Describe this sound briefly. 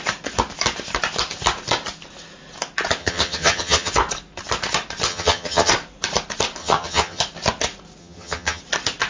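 Tarot cards being shuffled by hand: a long run of rapid, crisp card flicks, with a few short pauses.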